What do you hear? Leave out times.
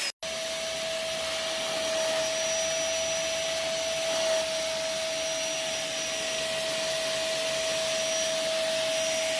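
Jetzt V10 PRO UV handheld dust-mite vacuum cleaner running with a steady motor whine.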